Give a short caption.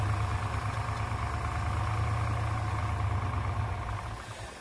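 Pickup truck engine running on starting fluid sprayed steadily into its air intake, with the aerosol can's hiss over the engine. It will not run on its own without the ether.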